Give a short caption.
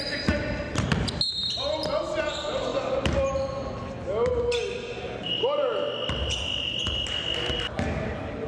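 Basketball bouncing on a gym's hardwood floor during play.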